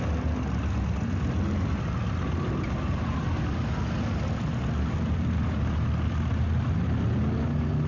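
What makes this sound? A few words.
truck engine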